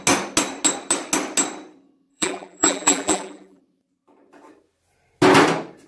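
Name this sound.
hammer and chisel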